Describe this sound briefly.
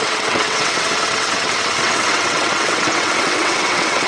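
Yamaha FZ16 motorcycle's 153 cc single-cylinder engine running steadily at highway speed under a dense rush of wind and road noise, heard from the moving bike.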